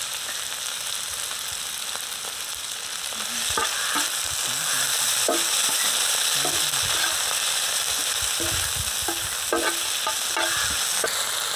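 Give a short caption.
Chopped onion, garlic, chilli and tomato sizzling in a flat iron pan, with a steel spatula stirring and clicking against the iron now and then.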